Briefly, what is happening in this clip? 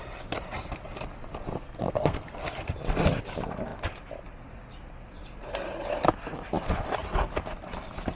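Cardboard packaging being handled: small paper boxes knocked together and set down on a hard table, and a shipping carton slit and scraped with a utility-knife blade. It comes as irregular knocks, rustles and scrapes.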